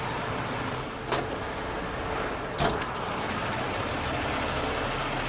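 Steady rumble of idling heavy tow-truck engines under traffic noise, with two short sharp knocks about a second and a half apart.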